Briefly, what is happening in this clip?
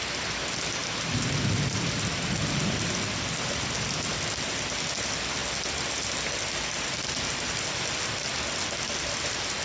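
Steady rain falling.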